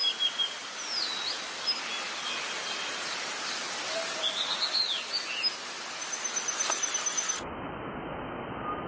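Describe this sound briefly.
Small birds chirping over a steady outdoor hiss.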